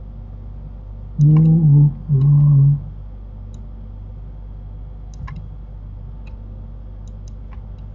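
Scattered clicks of a computer mouse, about a dozen, irregularly spaced, over a steady low hum. About a second in, a man's voice sounds briefly twice without clear words.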